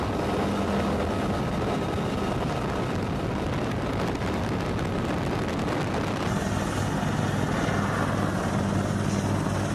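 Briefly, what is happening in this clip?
UH-1Y Venom helicopter running on the ground, its twin turboshaft engines and rotor making a steady drone.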